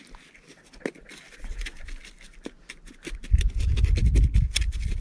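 Pinpointer probe and hands scratching and scraping through dry desert soil in a freshly dug hole, many small gritty clicks, with no alert beep because it finds no metal. A low rumble comes in a little past halfway.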